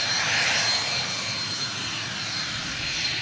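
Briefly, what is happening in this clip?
Cessna Citation business jet's twin rear-mounted turbofans whining steadily as it taxis, with a low rumble underneath.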